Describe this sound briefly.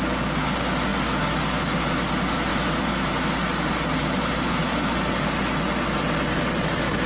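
Computer fans running at a steady speed: the OCZ Vendetta 2 CPU cooler's fan together with an extra 120 mm case fan and a GTX 275 graphics card's fan, giving an even rush of air noise.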